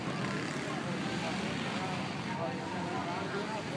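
Several four-stroke dirt bikes racing, their engines revving up and down in pitch, mixed with crowd chatter.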